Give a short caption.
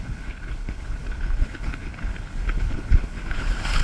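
Skis scraping and hissing over packed snow on a downhill run, rising and falling in waves as the skier turns, with wind rumbling on the microphone and a few sharp clicks.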